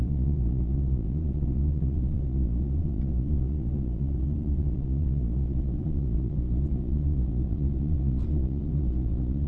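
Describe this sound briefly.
Steady cabin noise of an Airbus A320 jet airliner climbing after takeoff: a loud, even low rumble of the engines and rushing air.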